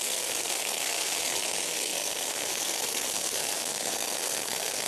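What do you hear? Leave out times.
Ground fountain firework (a "Ding Dong" fountain) spraying sparks with a loud, steady hiss.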